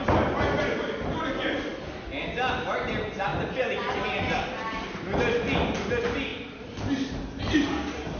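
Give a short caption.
Boxing gloves landing in a sparring exchange, a run of short thuds and slaps on gloves, headgear and body, with voices calling out in a large echoing room.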